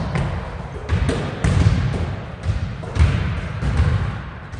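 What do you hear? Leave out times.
Basketball bouncing on a hard court.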